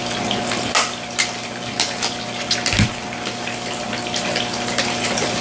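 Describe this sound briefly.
Plastic toy packaging crinkling and rustling as hands open blind bags, with irregular small crackles throughout. A steady low hum runs underneath.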